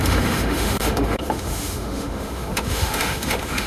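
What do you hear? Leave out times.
Things being shifted and handled inside the back of a small camper van, with a few light knocks over a low steady rumble.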